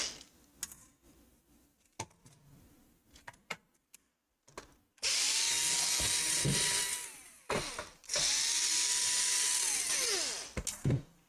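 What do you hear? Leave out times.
Black+Decker cordless drill-driver backing out the screws of a laptop's plastic bottom case.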